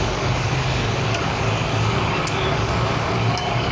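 Potatoes, pointed gourd and prawns frying in masala in a kadai, with a steady sizzling hiss, a low steady hum beneath it and a few light spatula clicks against the pan.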